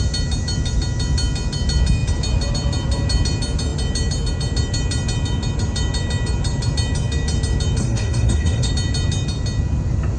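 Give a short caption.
A freight train rumbling past and fading away.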